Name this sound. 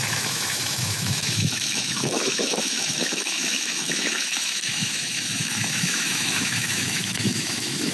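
frying oil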